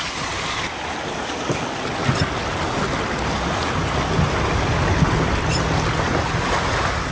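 Open safari vehicle driving along a jungle track, its engine running low under a steady rush of wind on the microphone, with a few short knocks and rattles.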